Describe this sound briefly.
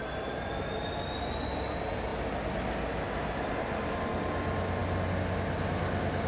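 Convoy of GBRf Class 66 diesel-electric locomotives, with EMD two-stroke V12 engines, arriving at a station with steady high-pitched squealing as they slow.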